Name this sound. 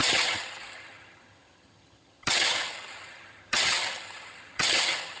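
rifle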